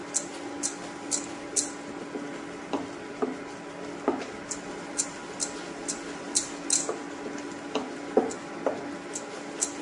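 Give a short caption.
A metal spoon scrapes and clicks irregularly against a nonstick frying pan as a thick masala paste is stirred without stopping, to keep it from sticking to the bottom. A steady low hum runs underneath.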